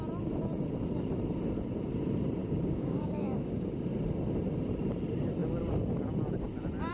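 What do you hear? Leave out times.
Motorcycle running along the road, a steady engine sound mixed with wind rushing over the microphone. A voice breaks in with short bursts of talk several times.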